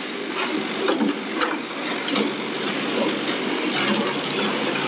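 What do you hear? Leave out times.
Mattson ML530 tracked mini skid steer loader working rubble: its engine runs under load while the tracks and clip bucket clatter and clank over broken concrete and debris.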